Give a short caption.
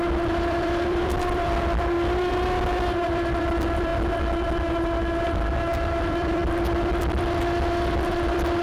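RC speedboat's brushless electric motor running flat out, a loud steady whine that wavers slightly in pitch. Constant rushing of water and spray from the propeller's rooster tail lies under it.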